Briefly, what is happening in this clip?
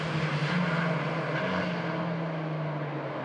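Abarth 500 Assetto Corse race cars with 1.4-litre turbocharged four-cylinder engines running hard on track, engine pitch climbing and dropping in steps as they shift gears.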